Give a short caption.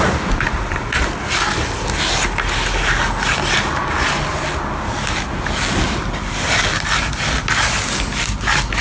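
Sticky lint roller rolled over a dog's coat.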